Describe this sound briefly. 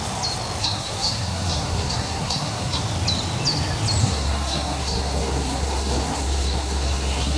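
Meadow ambience.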